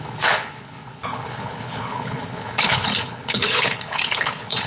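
Kitchen clatter: a sharp knock about half a second in, then a steady hiss, and from about three seconds in a quick run of clicks and rattles.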